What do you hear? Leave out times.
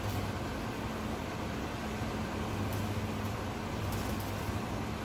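Electric arc welding on a steel tank lid.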